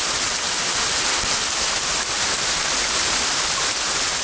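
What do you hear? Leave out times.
Steady rain falling, an even hiss of drops that keeps on without a break.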